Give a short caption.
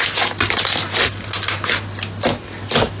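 Thick, fluffy slime being kneaded, poked and stretched by hand, giving a dense, irregular run of crackling clicks and small pops from trapped air, with a steady low hum underneath.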